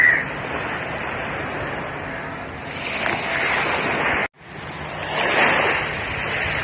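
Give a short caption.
Small waves washing onto a sandy beach, swelling and easing.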